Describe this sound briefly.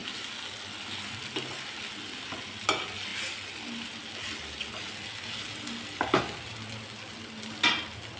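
Chicken curry sizzling in a metal pot as a steel spoon stirs it, with a steady frying hiss and scattered scrapes and knocks of the spoon against the pot.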